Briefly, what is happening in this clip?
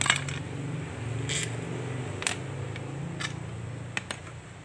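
Scattered metallic clicks, clinks and taps of hand tools, screws and the engine side cover as a Suzuki Shogun motorcycle's magneto cover is worked loose and tools are picked up off a concrete floor.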